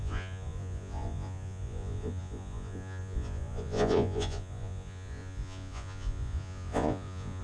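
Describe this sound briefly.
Small metal clicks and knocks of hand tools and the clevis being worked into the brake pedal and master cylinder pushrod linkage, a few of them sharper.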